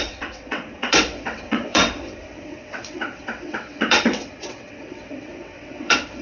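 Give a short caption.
Mallet striking a chisel as a woodcarver cuts into a block of wood.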